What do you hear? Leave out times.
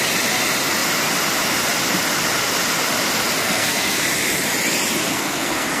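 Steady rush of water spilling down small stone steps into a stone-walled pool.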